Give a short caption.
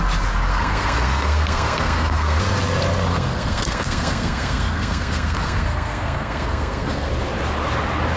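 Gusty wind rumble on the microphone and rustling as someone walks briskly outdoors, with a few scattered footsteps and clicks.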